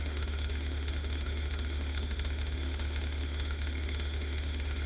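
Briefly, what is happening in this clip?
John Deere 440-A log skidder's diesel engine idling steadily while it waits to drag logs on its chokers.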